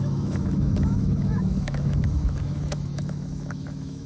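A steady low hum, like a motor running, fading over the last second, with faint voices behind it.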